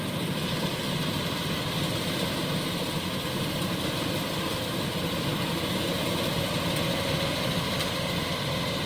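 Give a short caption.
Kubota DC-105X combine harvester's diesel engine running steadily under load while the machine cuts and threshes rice.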